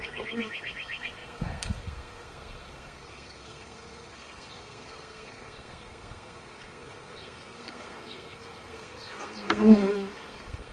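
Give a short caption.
Honeybees buzzing around an open Langstroth hive.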